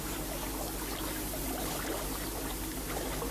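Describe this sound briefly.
River ambience: water flowing and lapping over a steady low rumble, with many small scattered ticks.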